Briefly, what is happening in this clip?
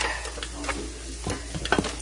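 A hand rubbing and smearing soft fat around the bottom of an enamel baking dish to grease it.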